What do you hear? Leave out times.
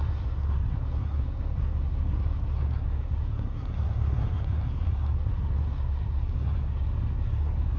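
Strong gusty wind buffeting the microphone of a moving vehicle, a loud, steady low rumble over road and engine noise.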